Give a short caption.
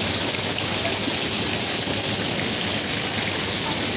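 Steady rushing hiss of dockside ambience with a low steady hum underneath and a few faint ticks.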